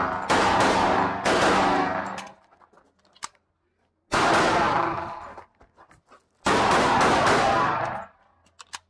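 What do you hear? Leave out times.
1911 .45 ACP pistol firing strings of shots in quick groups.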